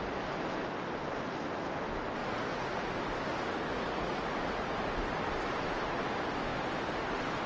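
Grand Falls on the Little Colorado River running with muddy, chocolate-brown water: a steady, even rush of water pouring over the rock ledges into the canyon.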